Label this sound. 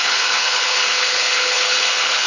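cutter motor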